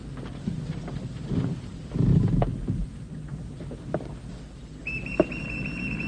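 Knocks and movement on a wooden ship's deck over a low rumble, loudest just after two seconds in. About five seconds in, a steady high-pitched whistle begins and holds.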